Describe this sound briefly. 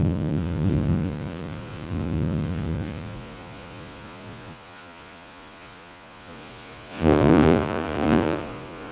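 Steady rainfall with thunder rumbling several times.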